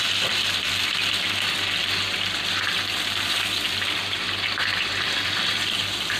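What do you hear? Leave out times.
Whole mullet frying in hot oil in a pan, sizzling steadily, with light clicks of metal tongs as the fish are lifted out.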